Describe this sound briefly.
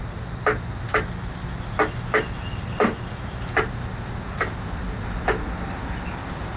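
A pileated woodpecker taps its bill against window glass.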